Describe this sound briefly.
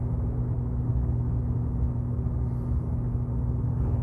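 Steady low background hum that does not change, with a few faint small clicks from fingers handling the small metal parts of the compressor's pump assembly.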